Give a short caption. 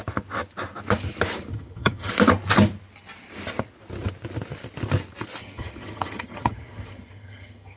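A corrugated cardboard box being torn open by hand and with needle-nose pliers.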